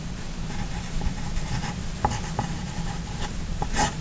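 Pen scratching on paper as "3rd Law" is written out by hand and underlined, with a few light ticks of the pen tip.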